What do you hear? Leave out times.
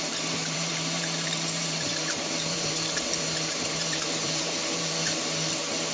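The motor of a homemade power-tool-driven shredder runs steadily at one pitch while its spinning blade chews at and flings a red toy apple. The motor's hum sits under a constant hiss, with scattered light ticks of debris.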